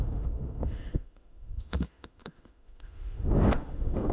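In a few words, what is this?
wind noise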